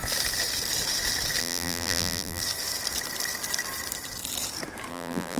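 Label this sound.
pouring seed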